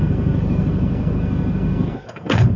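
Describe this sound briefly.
Isuzu Panther diesel engine on a long starting attempt: the starter turns it over.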